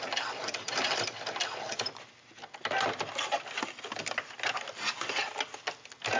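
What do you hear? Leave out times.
Electric domestic sewing machine with a walking foot stitching through a folded fabric leash strap. It runs in several stretches with short stops between them.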